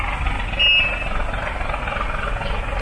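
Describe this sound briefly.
Steady low outdoor rumble.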